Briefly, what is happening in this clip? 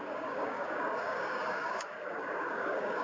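Steady noise of road traffic, with a few faint clicks scattered through it.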